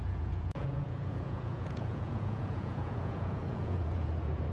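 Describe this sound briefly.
Nissan GT-R R35 being driven, its twin-turbo V6 a steady low drone under road noise.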